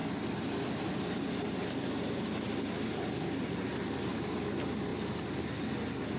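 Miniature railway train, a small-scale Class 55 Deltic locomotive, running along the track with a steady engine drone and the rumble of the passenger cars' wheels, heard from a car behind the locomotive.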